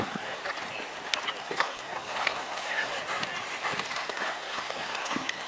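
Hoofbeats of a cantering horse on sand arena footing, irregular sharp thuds, with faint voices in the background.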